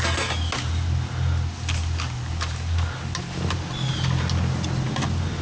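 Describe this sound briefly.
Mobility scooter's electric drive motor humming steadily as it moves, with scattered clicks and rattles.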